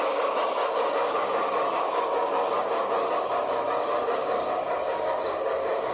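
Large-scale toy steam locomotive running around its track, giving a steady, rapid chugging noise. A pitched whistle tone comes in near the end.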